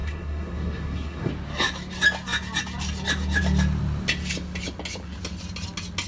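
Metal scraper scraping and knocking around the inside of a thin aluminium frying pan in quick repeated strokes, with a brief metallic ring, working the burnt bits out of the pan. The strokes start about one and a half seconds in.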